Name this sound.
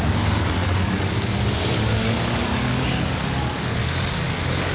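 freight train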